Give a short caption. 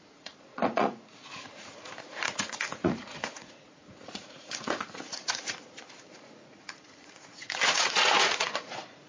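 Self-adhesive Protecto Wrap window flashing tape being unrolled and trimmed.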